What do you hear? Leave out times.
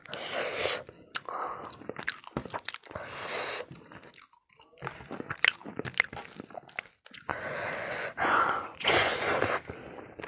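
Close-miked chewing and crunching of hand-fed mouthfuls of rice and side dishes, with wet mouth sounds in irregular bursts and frequent short clicks of fingers on a steel plate.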